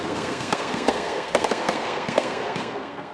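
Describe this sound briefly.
Aerial fireworks bursting in rapid succession.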